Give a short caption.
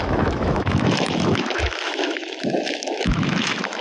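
Tropical-storm wind gusting hard on the microphone over heavy storm surf breaking on the shore.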